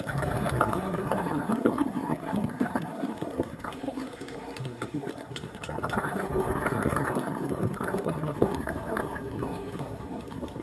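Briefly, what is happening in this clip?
Underwater scuba breathing.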